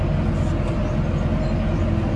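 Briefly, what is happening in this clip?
Tractor engine running steadily, heard from inside the cab while a silage bale is fed out.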